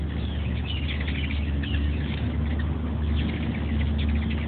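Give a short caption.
Hummingbirds chittering around the feeders: rapid, high squeaky chirps in quick runs, over a low steady hum.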